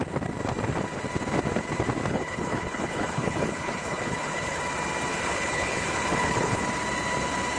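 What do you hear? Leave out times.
Helicopter cabin noise heard from inside the aircraft as it carries an underslung cargo load: a steady rotor and engine drone with a constant high whine.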